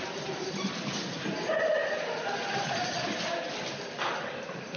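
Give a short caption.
Two puppies, a West Highland White Terrier and a Havanese, playing rough, with short dog vocal sounds and scattered clicks of scuffling.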